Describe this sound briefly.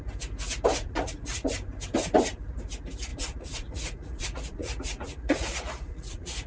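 Putty knife scraping spackle into nail holes in drywall: faint short scrapes and taps, one after another, as each hole is filled and smoothed. A faint low hum runs underneath.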